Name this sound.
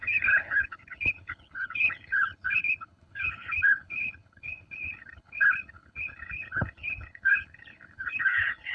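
bird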